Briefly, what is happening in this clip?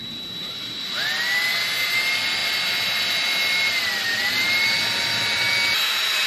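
Cordless drill with a mixing paddle stirring epoxy resin and hardener in a plastic bucket.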